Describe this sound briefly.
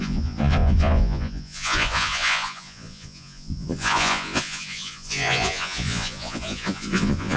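Water splashing and sloshing in irregular bursts beside a kayak as a hooked bass is played to the boat and netted. A faint steady high tone runs underneath.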